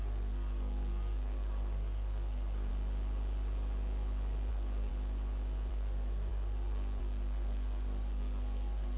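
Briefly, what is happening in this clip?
Steady low electrical hum with a faint hiss, unchanging throughout: the recording's background noise with no other event.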